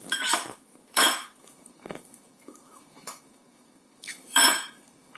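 Metal fork clinking and scraping against a plate while pulling apart a roasted chicken: a few separate strikes, the loudest, ringing one about four and a half seconds in.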